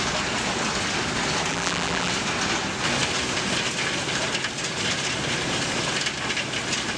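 Conveyor machinery at a cement works running: a steady, dense rattling clatter with hiss.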